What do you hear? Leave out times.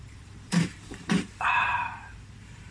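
A few sharp clicks and knocks as a charred, smoking wooden stick is bitten and handled.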